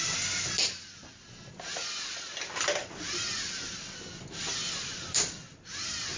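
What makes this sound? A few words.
robot motor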